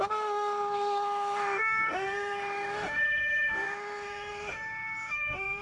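A siren: a held wailing tone that dips and comes back about every second and a half, with a second, higher steady tone joining about one and a half seconds in.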